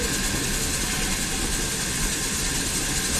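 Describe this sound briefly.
Virginia & Truckee No. 25, a 4-4-0 steam locomotive, running.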